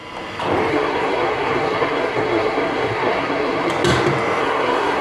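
Metal lathe starting up in the first second, then running steadily with a steady hum while a boring bar opens out a drilled hole in a steel bar. One sharp knock about four seconds in.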